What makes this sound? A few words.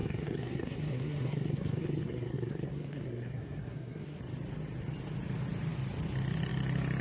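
traffic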